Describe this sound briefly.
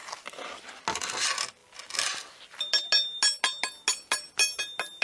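A metal baking tray scraping as it is drawn out of a wood-fired oven.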